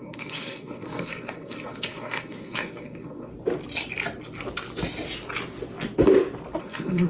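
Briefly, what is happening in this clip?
A person eating spicy noodles from a bowl.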